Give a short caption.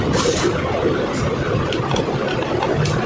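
Scattered rustles, scrapes and light clicks of hands handling a foam RC jet and its plastic transmitter in a styrofoam packing tray, over a steady background hum.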